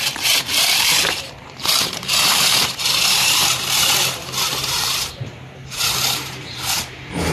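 Treaded plastic wheels of a homemade RC 6x6 truck crunching and scraping over loose gravel as it drives, in a run of uneven bursts. A low electric-motor hum comes in near the end.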